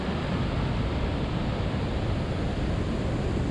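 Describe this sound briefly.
Steady roar of a waterfall in flood, muddy water pouring over rocks and rushing past below.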